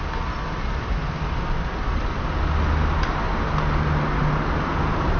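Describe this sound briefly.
Outdoor street ambience: a steady rumble of road traffic that slowly grows louder, swelling now and then.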